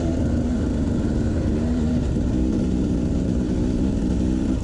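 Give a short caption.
Enduro dirt bike engine running while being ridden, its pitch repeatedly climbing and dropping with the throttle.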